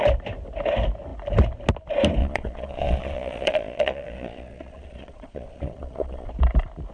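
Wooden rabbit nest box being pulled out of a wooden hutch: wood scraping and knocking against the hutch, with repeated sharp knocks.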